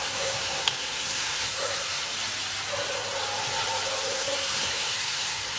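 Onions with ginger-garlic paste and turmeric sizzling in oil in a stainless steel kadai as they are stirred with a wooden spatula: a steady frying hiss, with one sharp knock about a second in. An on-and-off mid-pitched hum runs underneath.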